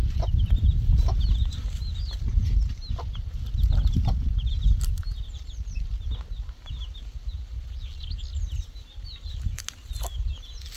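Wind buffeting the microphone, loudest in the first half and easing off later. Over it, many short high bird chirps keep coming, with a few sharp clicks.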